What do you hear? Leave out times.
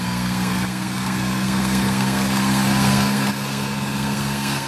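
1988 BMW K75's three-cylinder engine running steadily at low speed.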